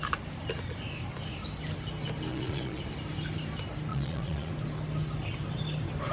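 Chickens clucking and birds chirping in the background, over a steady low hum. A few sharp clicks come as crab shell is bitten and picked apart by hand.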